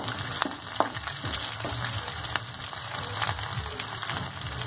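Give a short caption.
Sliced onions sizzling faintly in hot coconut oil in a kadai, with scattered small pops and clicks, and a steel spoon scraping the pan as they are stirred.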